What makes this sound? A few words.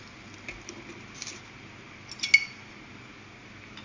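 pouring water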